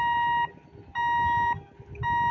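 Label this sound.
train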